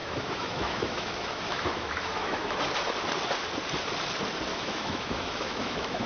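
Swimmers' strokes and kicks splashing and churning the pool water, a steady noisy rush of water.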